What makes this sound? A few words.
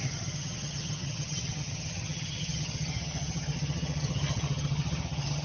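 engine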